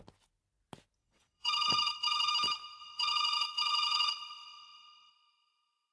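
Telephone ringing: two trilling rings about a second each, the second trailing away, after a few sharp, evenly spaced taps.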